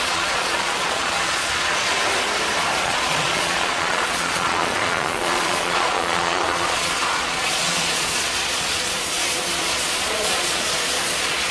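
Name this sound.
pet dryer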